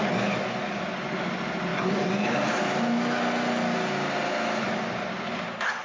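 Aprilia Tuareg 660's parallel-twin engine running steadily, then stopping near the end, its sound dying away over about a second.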